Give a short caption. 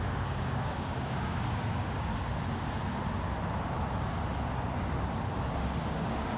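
Outdoor air-conditioning condensing unit running: a steady fan and compressor hum with a low drone.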